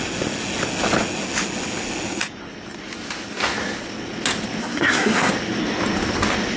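Small plastic Lego Stone Chopper vehicle moved by hand across hardwood floorboards, rattling, with several sharp plastic clicks and clacks over a steady background hiss.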